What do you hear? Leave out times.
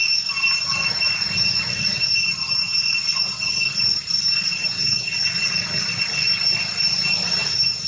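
Steady high-pitched buzzing drone of insects, unbroken and even in level, with a few faint short high calls over it.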